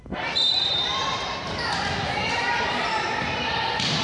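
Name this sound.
crowd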